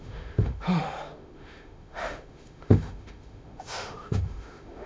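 A man breathing hard, with sharp gasping exhales, while doing burpees, with three dull thumps as his hands and feet hit the grass, the loudest about halfway through.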